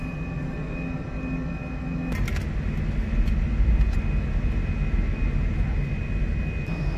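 Steady drone of a car ferry's machinery: a low rumble with a thin, high steady whine over it. A sharp click comes about two seconds in, after which the rumble grows louder.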